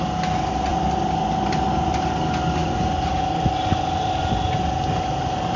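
A motor running steadily, giving an even hum with a constant high tone over a wavering low rumble, with a few faint light ticks on top.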